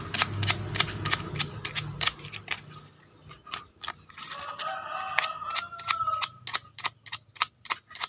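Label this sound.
sandpaper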